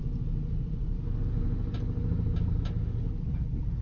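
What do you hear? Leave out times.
A semi-truck's engine and road noise heard from inside the cab while driving: a steady low rumble.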